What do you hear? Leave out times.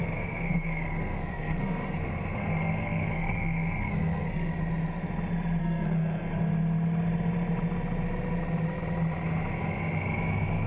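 Onboard sound of a Triumph Speed Triple's three-cylinder engine at track speed, its pitch rising and falling with the throttle over wind noise.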